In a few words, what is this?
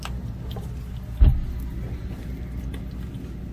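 room hum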